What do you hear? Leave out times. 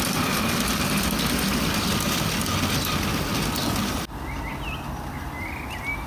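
LGB garden-scale model train running on brass track.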